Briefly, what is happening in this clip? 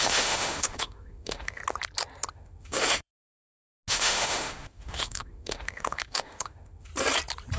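Miniature trowel spreading wet cement mortar along the edge of a plastic sheet.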